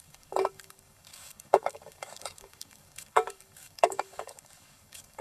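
Knife cutting a red bell pepper on a stainless-steel camp plate: about eight irregular taps of the blade on the metal, several of them leaving a brief ring from the plate.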